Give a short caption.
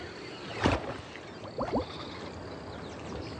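Crocodiles moving through shallow water: water sloshing and splashing.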